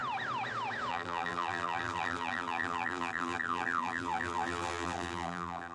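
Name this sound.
siren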